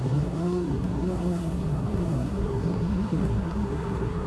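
Pickup truck engine idling steadily, a low even rumble heard from inside the cab.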